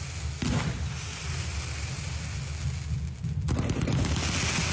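Fireworks going off: one sharp bang about half a second in, a low rumble after it, then near the end a fast crackling run of reports over a hiss as more shells launch.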